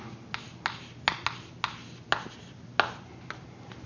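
Chalk writing on a chalkboard: a series of short, sharp taps and scrapes, about eight strokes as a word is written, fairly faint.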